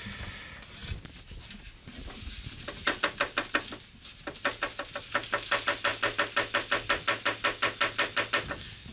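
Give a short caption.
Handling knocks and clicks from a 12-string acoustic guitar as a sound hole pickup is pressed into place.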